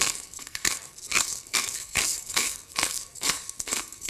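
Hand pepper mill grinding peppercorns: a run of short crackling grinds, about two to three a second, as the mill is twisted back and forth.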